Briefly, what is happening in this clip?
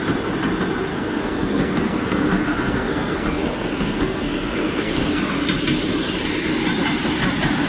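ED4M electric multiple unit passing close by at a level crossing: a steady loud rumble of the running train with repeated clicks from the wheels over the track.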